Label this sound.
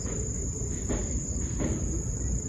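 insects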